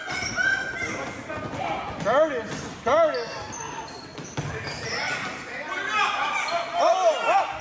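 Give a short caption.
A basketball being dribbled on a hard gym floor while players' shoes squeak, echoing in a large hall.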